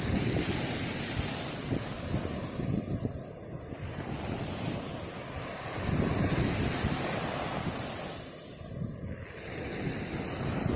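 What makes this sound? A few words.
sea waves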